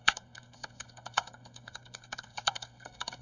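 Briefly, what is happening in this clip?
Typing on a computer keyboard.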